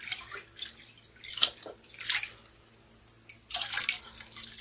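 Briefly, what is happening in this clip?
Water sloshing and splashing as a plastic gold pan is dipped and swirled in a tub of water, washing light material out over the pan's lip.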